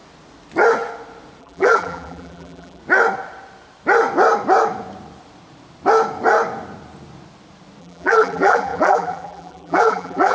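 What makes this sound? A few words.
dog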